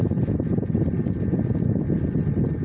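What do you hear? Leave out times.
A steady low rumble with no pitch, unchanged throughout.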